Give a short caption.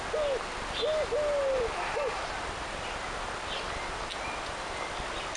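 A pigeon cooing in the background.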